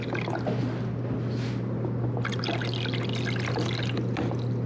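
Water pouring from a glass coffee carafe into the water reservoir of a Black+Decker 5-cup drip coffee maker, a steady splashing pour, with a couple of sharp clicks near the end.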